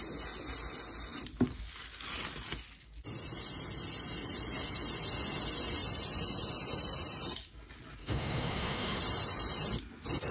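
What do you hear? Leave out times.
An airbrush spraying paint in on-off bursts with short breaks between.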